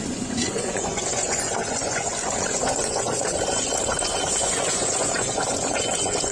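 Chicken curry boiling hard in an earthen handi, a steady bubbling with many small pops. One sharp knock about one and a half seconds in.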